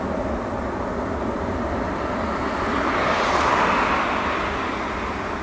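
Four jet engines of a Boeing 747 freighter at climb power just after take-off, giving a steady rushing rumble. It swells to its loudest about three and a half seconds in, brightening into a hiss, then starts to fade as the jet climbs away.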